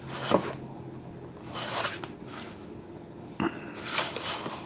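Hands handling a plastic Megatron action figure: faint rubbing swishes, then a sharp click about three and a half seconds in, with a few lighter ticks after.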